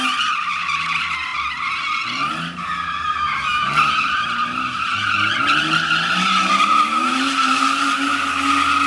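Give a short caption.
BMW E36 drift car sliding sideways on concrete: the rear tyres squeal without a break while the engine revs rise and fall again and again as the driver works the throttle.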